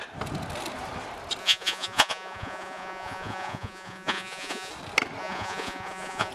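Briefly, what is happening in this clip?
Stunt scooter wheels rolling on skatepark concrete, with several sharp clacks as the scooter's deck and wheels hit the ground.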